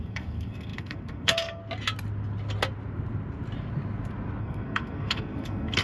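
Quarter-inch bolts and washers clinking as they are handled and fitted: scattered light metal clicks and taps, one with a brief ring about one and a half seconds in.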